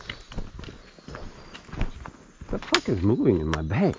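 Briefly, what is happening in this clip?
Footsteps and trekking-pole tips striking a rocky dirt trail make a steady run of light clicks and crunches.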